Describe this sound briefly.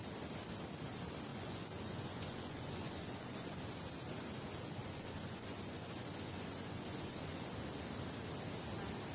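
Chorus of meadow insects stridulating: a steady, unbroken high-pitched buzz.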